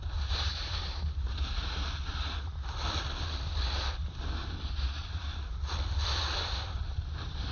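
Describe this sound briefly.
Wind buffeting the camera microphone as a strong low rumble.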